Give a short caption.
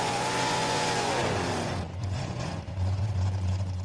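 Modified pulling-tractor engine at full throttle under load.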